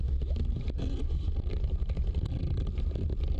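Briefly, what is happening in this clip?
Hovercraft's engine running and spinning its caged pusher propeller as the craft moves off slowly over snow.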